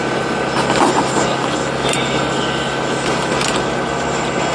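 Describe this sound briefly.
Steady engine and road noise inside a car driving slowly on a snow-covered road, with a low hum throughout.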